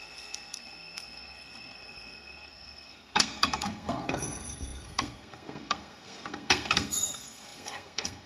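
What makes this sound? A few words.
injection machine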